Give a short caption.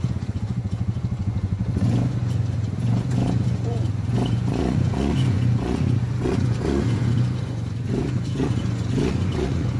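A four-wheeler's (ATV's) engine running with a steady low drone, rising and falling a little with the throttle, with a few clunks, while the quad sits stuck in a mud rut.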